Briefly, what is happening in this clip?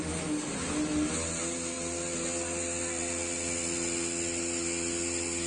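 Minibus engine pulling through floodwater.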